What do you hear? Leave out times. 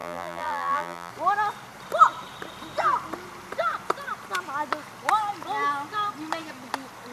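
A girl's voice singing a wordless tune over a steadily flowing river.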